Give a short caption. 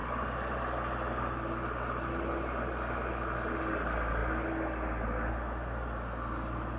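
Heavy asphalt paving machinery running steadily.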